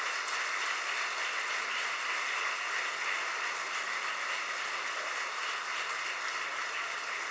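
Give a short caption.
A large crowd applauding steadily, a dense even clapping that starts at once and keeps going without a break.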